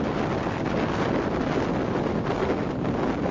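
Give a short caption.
Steady rush of wind buffeting the microphone at the open window of a moving passenger train, mixed with the train's running noise on the track.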